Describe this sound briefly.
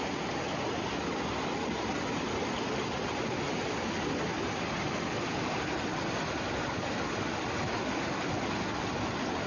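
River water rushing, a steady, unbroken rush with no change through the whole stretch.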